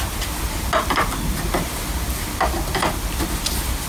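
A few faint, irregular small clicks and ticks of metal parts being handled during assembly of the drill-press table's ballscrew and bearing.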